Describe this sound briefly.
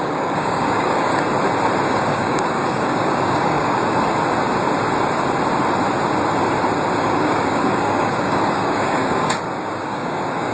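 Steady cabin noise inside a Boeing 757 taxiing, from the engines at idle and the cabin air.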